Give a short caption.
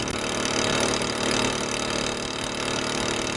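Small single-cylinder four-stroke engine of a longtail mud motor, fitted with an aftermarket tailpipe exhaust, running steadily at speed while pushing a jon boat.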